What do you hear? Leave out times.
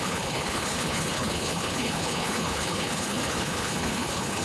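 Mountain stream after rain, water rushing in small cascades over and between granite boulders: a steady, unbroken rush.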